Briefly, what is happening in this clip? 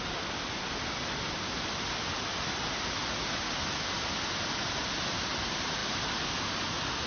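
Small waterfall and rocky stream, water rushing steadily over stones.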